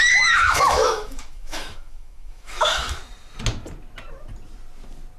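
A short cry that rises and falls in pitch, then a few sharp knocks and clunks, each separate, with a faint steady hum near the end.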